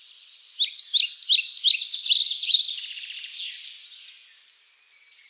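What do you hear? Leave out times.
A bird singing.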